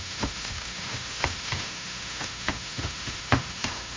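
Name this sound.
frying rice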